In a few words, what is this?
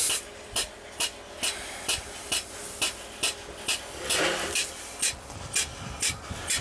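diaphragm pump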